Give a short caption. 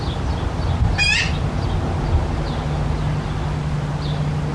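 Magpie chick calling: short, repeated calls, often in quick runs of two to four.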